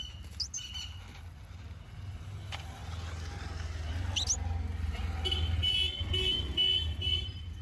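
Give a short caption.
Puppies eating dry kibble from plastic bowls: faint small crunches and ticks, with birds chirping.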